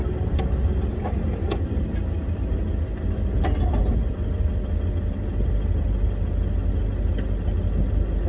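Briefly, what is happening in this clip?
Old ranch pickup's engine running, heard from inside the cab as a steady low rumble. A handful of sharp knocks and clanks come through it.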